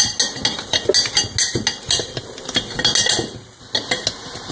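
Metal hand tool clicking and clinking against the steel rim of a riding-mower wheel, in a quick, irregular string of sharp clicks that thins out after about three and a half seconds.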